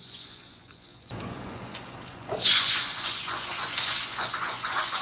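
Beaten egg sizzling in hot oil in an iron wok, starting with a sudden onset about a second in and turning into a loud, crackling sizzle from about two and a half seconds in, as a metal ladle stirs the setting egg.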